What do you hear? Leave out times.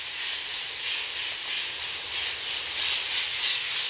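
Narrow-gauge steam locomotive pulling away from a station: a steady hiss of steam from the cylinder drain cocks, growing louder as it comes nearer.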